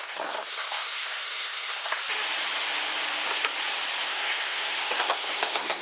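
Wooden jig parts being handled and fitted together on a workbench: scattered light knocks and clicks of wood on wood and on bolts, over a steady hiss.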